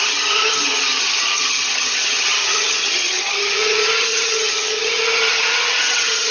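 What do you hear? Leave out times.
Angle grinder with a concrete grinding wheel grinding down a rough concrete and plaster edge, its motor whine dipping and recovering as the wheel bites under load.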